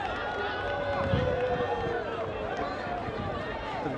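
Football stadium crowd: many voices shouting and chanting at once, with a few long held notes in the mix.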